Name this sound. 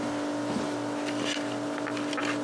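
hum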